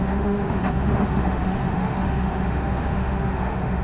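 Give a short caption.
Hyundai 220LC crawler excavator's diesel engine running steadily as it swings and digs soil.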